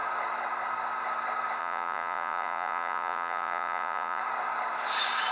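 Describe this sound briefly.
HO-scale Amtrak F40PH model locomotive's sound decoder playing a steady diesel idle through its small speaker while the train stands at the station. Six short air hisses break in, two of them close together.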